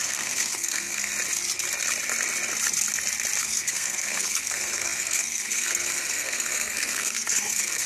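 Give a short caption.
Water from a garden hose gushing out and splattering onto wet grass and onto a dog biting at the stream: a steady rush of spray with small splashes throughout.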